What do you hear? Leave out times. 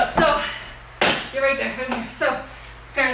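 A woman's voice in short phrases.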